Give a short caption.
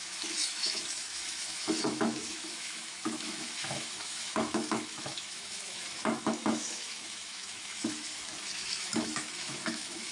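A wooden spatula stirring and scraping an egg and vegetable filling around a frying pan, over a steady sizzle of frying, with irregular scrapes and knocks against the pan.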